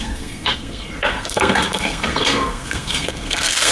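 Soft rustling and handling noises with a few faint bird chirps in the background, and a louder rustle lasting about half a second near the end.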